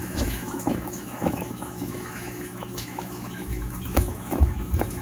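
Husky chewing and gnawing a treat, with irregular crunching clicks and wet mouth sounds.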